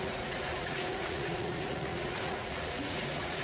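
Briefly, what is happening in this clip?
A rug-cleaning machine's motor running with a steady whine.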